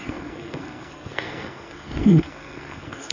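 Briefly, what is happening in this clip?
Mostly quiet room.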